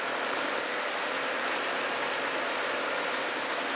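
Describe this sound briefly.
Shallot packhouse conveyor line running steadily: a dense, constant machine noise with a steady low hum, as shallots, soil and stones travel along the belt.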